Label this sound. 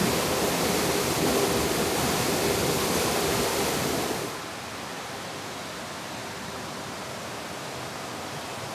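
waterfall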